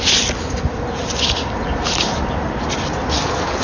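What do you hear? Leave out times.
Paper pages of a handmade journal being handled and turned.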